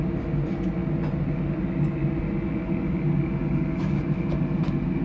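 Steady machine hum with a faint high whine, and a few soft clicks of a knife slicing an eggplant lengthwise against a plastic cutting board, mostly in the second half.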